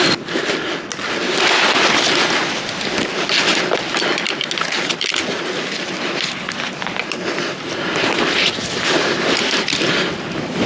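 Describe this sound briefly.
Fabric rustling and scraping with scattered sharp clicks and knocks.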